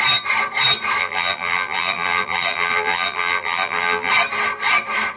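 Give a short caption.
Hand hacksaw cutting through steel rebar held in a bench vise: fast, even back-and-forth strokes of the blade rasping on the metal. A steady high ringing from the steel runs under the strokes.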